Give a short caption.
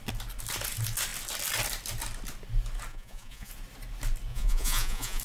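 Upper Deck hockey trading cards being flipped through by hand, the glossy card stock sliding and flicking off the stack in short, irregularly spaced swishes.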